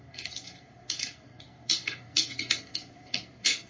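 Small metal hex key turned in a screw head by the fingers, clicking and clinking against the metal at irregular moments, about ten light ticks, the loudest near the end.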